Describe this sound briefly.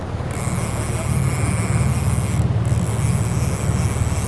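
Steady low drone of the boat's engine.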